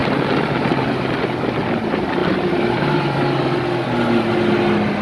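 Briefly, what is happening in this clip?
BMW E30's M50 straight-six engine heard from inside the cabin, revving up through the gears under hard acceleration.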